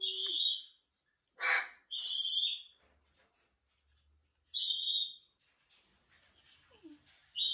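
Pet macaws squawking close up: about five loud, harsh calls of half a second or so, a pair near the start, one about five seconds in and one near the end.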